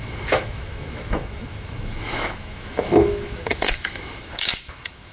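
Sharp metallic clicks and clacks of a firearm being handled as it is loaded and made ready. A few light clicks come early, then a cluster of louder clacks near the end, the loudest a short rattle.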